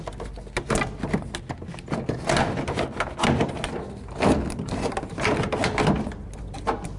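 Irregular plastic knocks, clunks and rattles from a car's radiator fan shroud being worked and pulled against the radiator. The shroud won't come free because a plastic clamp still holds it to the lower radiator hose.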